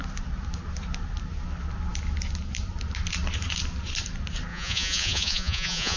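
Clear plastic packaging sleeve crinkling and crackling as it is slid off a makeup brush, in a run of sharp crackles that gets busier from about two seconds in.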